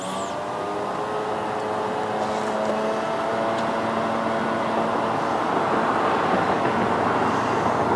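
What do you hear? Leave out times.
An engine running steadily.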